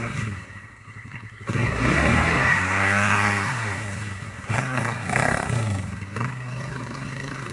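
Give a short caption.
Polaris Scrambler 500 quad's engine revving hard in bursts, its pitch rising and falling with the throttle, as it drives through mud and water.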